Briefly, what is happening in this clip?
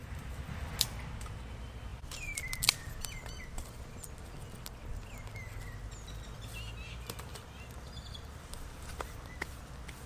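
Small birds chirping, with short calls that fall in pitch, over a low steady outdoor rumble. A few sharp snaps and clicks stand out.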